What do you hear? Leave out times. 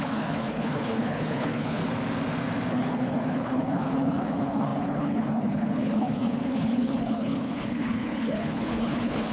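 A pack of short-track stock cars running together around the oval, making a steady engine drone that rises slightly in pitch.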